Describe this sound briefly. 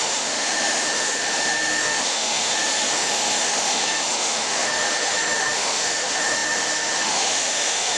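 Hair dryer running steadily: an even rush of blowing air with a thin, steady high whine from its motor.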